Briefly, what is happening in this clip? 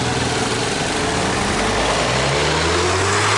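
Car engines driving past on a street.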